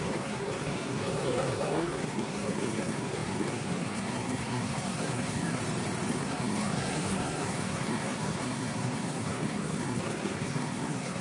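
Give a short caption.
Continuous rumble of a moving becak ride, heard from the passenger seat.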